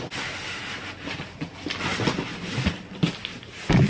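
Cardboard boxes and packaging being handled: rustling and scraping with scattered light knocks, and a louder thump near the end.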